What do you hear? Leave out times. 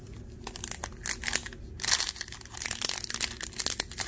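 Foil Pokémon booster pack being handled and crinkled in the hands, a dense crackle of small rustles.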